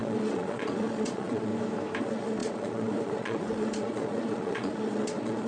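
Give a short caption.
Metal shaper running and cutting a steel plate.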